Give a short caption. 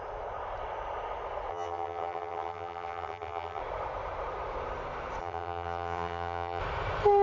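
SU42-class diesel locomotive hauling a passenger train as it approaches.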